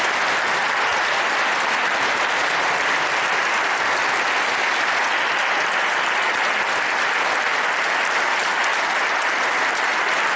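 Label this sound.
applause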